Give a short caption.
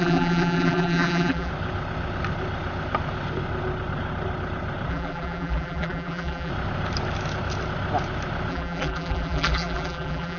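Farm tractor diesel engines running under load in deep mud.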